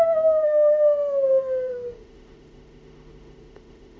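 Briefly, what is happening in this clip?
Chihuahua howling: three long howls with pauses between.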